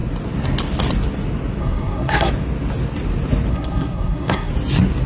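Light plastic rustling and a few brief clicks and scrapes as a trading card in a soft penny sleeve is handled and slid into a rigid plastic toploader; the two sharpest ticks come near the end.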